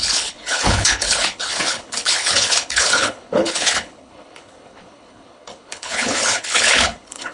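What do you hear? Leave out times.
Intermittent clattering and scraping of hard objects being handled, in irregular bursts with quiet gaps between.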